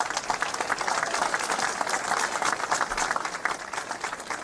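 Audience applause: many hands clapping, swelling to a peak about halfway through and thinning out near the end.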